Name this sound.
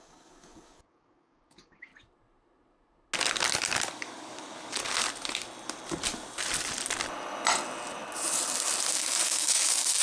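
knife chopping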